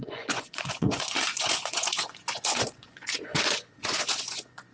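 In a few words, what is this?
crinkling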